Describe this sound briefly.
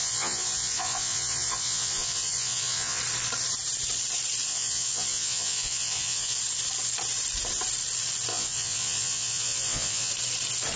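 Pieces of meat and sliced onion sizzling steadily in a frying pan as they are stir-fried, with light clicks of the utensil against the pan now and then.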